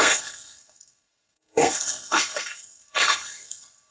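Salmon fillets frying in hot butter in a non-stick pan, sizzling and spitting in a few short bursts.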